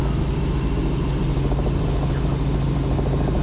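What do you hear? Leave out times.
Helicopter in flight: the engine and rotor make a steady, loud drone, a strong low hum with a fainter high whine above it.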